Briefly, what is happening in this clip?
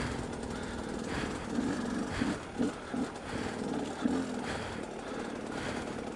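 Dirt bike engine running at low revs, its note pulsing up and down as the throttle is worked over rough ground, with scattered knocks and rattles from the bike jolting over the rocks.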